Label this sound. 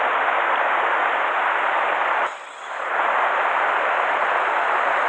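river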